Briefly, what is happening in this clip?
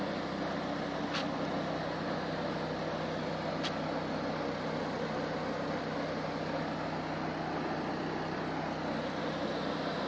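Motorized pesticide spray pump running steadily, a constant hum over a broad hiss, feeding the long spray hose.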